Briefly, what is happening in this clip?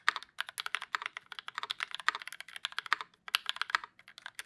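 Fast, continuous typing on a Square80 mechanical keyboard with lubed linear switches (Cream stems in Gateron Yellow milky housings) on a 4 mm aluminium plate, with GMK ABS keycaps and no sound dampening.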